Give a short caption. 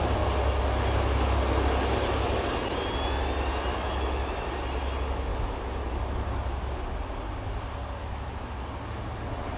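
V/Line N class diesel-electric locomotive running light engine, passing close and pulling away: a steady low engine drone with wheel-on-rail noise that slowly fades as it recedes.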